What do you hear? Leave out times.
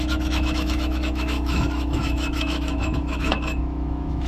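Rasping scrape of a wooden bangka hull being scraped clean of moss and old growth, in several long stretches broken by pauses.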